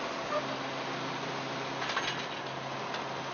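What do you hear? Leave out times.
Garbage truck engine running steadily.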